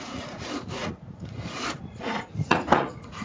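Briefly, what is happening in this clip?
Pencil scratching a cut line across a 2x8 board along a speed square, in several scratchy strokes.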